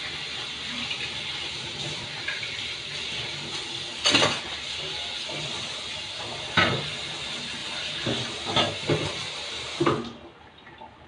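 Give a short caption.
Kitchen tap running.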